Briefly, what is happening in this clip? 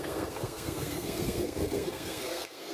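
Steady rushing noise of a small mountain waterfall mixed with wind buffeting the microphone.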